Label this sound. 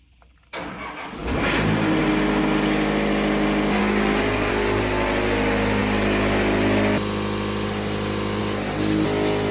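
sawmill engine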